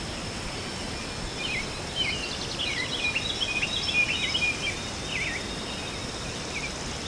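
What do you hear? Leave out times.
Birds chirping in clusters of short high calls over a steady high-pitched insect buzz.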